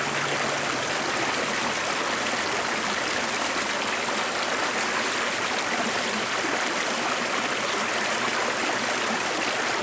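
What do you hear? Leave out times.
A stream running steadily, a continuous rush of flowing water.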